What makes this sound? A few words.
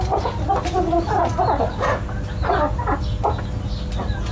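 chicken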